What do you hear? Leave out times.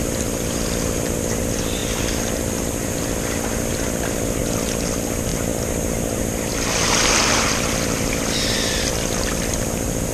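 Steady low drone of a distant boat engine.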